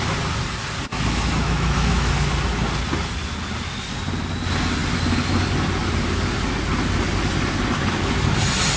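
Long-tail boat engine running steadily under way, its drive shaft and propeller on the long pole at the stern, with water rushing past the hull.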